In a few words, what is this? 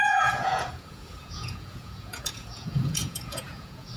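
rooster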